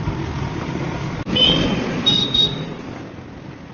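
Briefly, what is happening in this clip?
Road and wind noise from a moving motor scooter in traffic.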